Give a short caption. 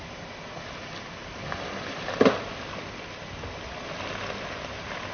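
A Jeep Wrangler crawling slowly over a rutted dirt trail: a faint engine note under a steady hiss.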